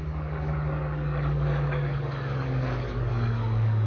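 Supermarine Spitfire's V12 piston aero engine running as the fighter flies overhead, getting louder toward the end, with its pitch dropping about three seconds in as it passes.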